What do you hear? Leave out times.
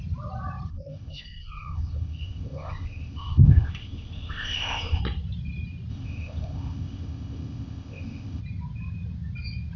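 Outdoor ambience of birds chirping here and there over a low steady rumble.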